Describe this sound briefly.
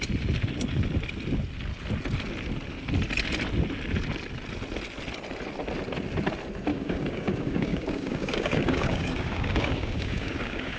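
Mountain bike riding down a dirt singletrack: tyre rumble and rattling of the bike over the rough trail, with wind buffeting the microphone.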